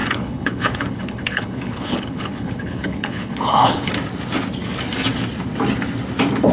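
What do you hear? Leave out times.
A Phillips screwdriver backing a screw out of a washing machine's drain pump mount.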